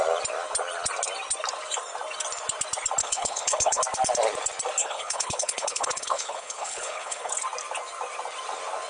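A hand hammer striking a steel chisel held against an iron shovel blade on a small anvil, giving a series of sharp metallic taps. The strikes come in quick runs around the middle.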